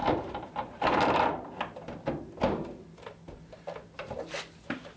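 Plastic rear spoiler being lowered onto a car's deck lid, scraping and rubbing against the painted, taped metal as its mounting studs are guided into the holes. A sharp knock about two and a half seconds in as it drops into place, followed by lighter taps and rubs as it is pressed down by hand.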